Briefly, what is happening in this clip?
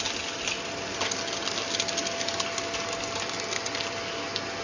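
Vacuum cleaner running steadily with a constant motor whine, its metal wand sucking up a mix of confetti, glitter and small debris from a carpet. Scattered ticks and rattles come from bits being pulled up the tube.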